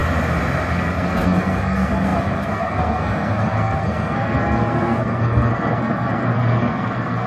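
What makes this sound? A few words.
vehicle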